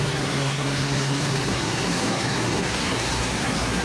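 Boat engine running steadily at a low pitch, over the rush of turbulent water churning through a sluice gate.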